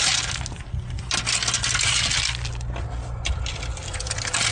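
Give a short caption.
Metal rake scraping and dragging through dry, stony soil in repeated strokes, small stones rattling against the tines, over a low steady hum.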